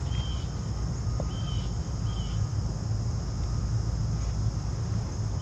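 Outdoor insect ambience: a steady high-pitched trill of crickets, with a few short chirps and a low rumble underneath.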